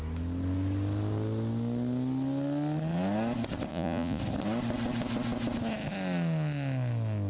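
Supercharged 2014 Honda Civic Si's 2.4-litre four-cylinder revved hard through a loud 3-inch exhaust with a blown-out muffler and no added resonator: the engine climbs steadily for about three seconds, is held high for a few seconds, then falls back toward idle near the end.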